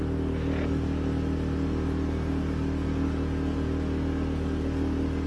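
A small sailboat's engine running steadily at cruising speed, a constant low hum with an even drone that does not change.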